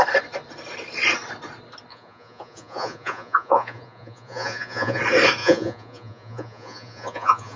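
Pencil scratching on construction paper as it traces around a plastic cup, in several short bursts of strokes, with a light tap about three seconds in.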